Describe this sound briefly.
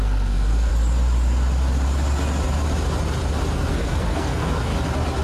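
Truck engine running under load as the truck drives a rough dirt track, heard from inside the cab.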